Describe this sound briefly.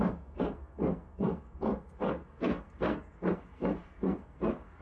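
Steam locomotive pulling a passenger train under steam.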